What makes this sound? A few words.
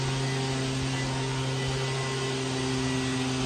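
hum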